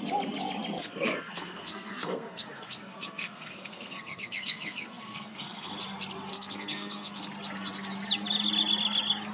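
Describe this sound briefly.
Tawny grassbird singing in grassland.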